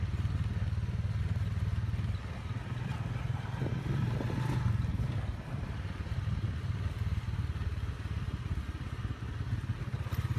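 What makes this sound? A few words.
motorcycle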